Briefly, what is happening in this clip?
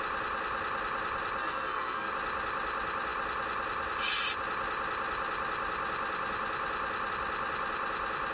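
RC construction model's sound unit playing a steady diesel engine sound through its small speaker.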